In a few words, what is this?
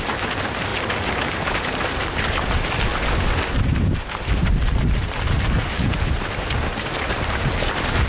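footsteps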